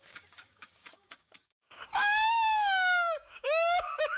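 A man's shrill, squealing laugh: one long, loud, slowly falling shriek, then a shorter one, then quick yelping bursts of laughter. Before it there are only faint clicks.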